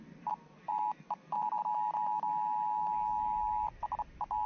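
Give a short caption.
Emergency Alert System attention signal, a steady two-note tone, played through a portable TV's speaker during a Required Monthly Test relay. It keeps dropping out and cutting back in because the TV station is being received weakly.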